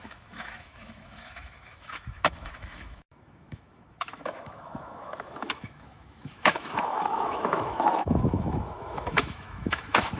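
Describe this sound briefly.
Skateboards being ridden and trick-landed on concrete: repeated sharp clacks of tails popping and boards slapping down.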